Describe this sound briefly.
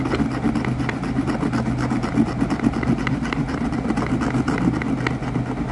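Scratch card being scraped rapidly with short repeated strokes, rubbing off its silver coating while it rests on a cardboard box, over a low steady hum.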